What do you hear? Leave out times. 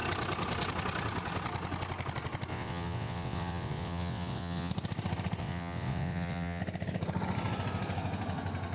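Diesel tractor engine working under load: a Swaraj 855 FE's three-cylinder engine dragging earth with a rear levelling blade, with a steady, even firing beat.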